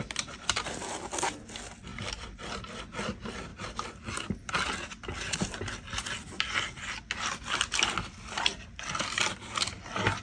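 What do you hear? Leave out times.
Hand-worked abrasive rubbing on a guitar during setup work.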